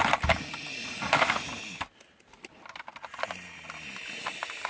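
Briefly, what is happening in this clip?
Plastic clicks and rattles as the toy motorbike is fitted into the launcher.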